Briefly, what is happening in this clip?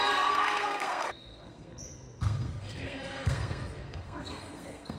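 Volleyball rallies: about a dozen sharp thuds of the ball being hit and striking the hardwood floor, among players' shouts and voices, echoing in a large gymnasium.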